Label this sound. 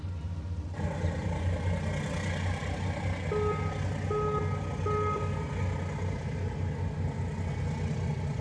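ferry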